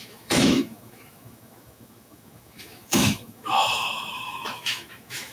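Two steel-tip darts striking a miniature Winmau Dart Dock dartboard, two sharp thuds about two and a half seconds apart. A short ringing tone follows the second hit, and a few light clicks come near the end.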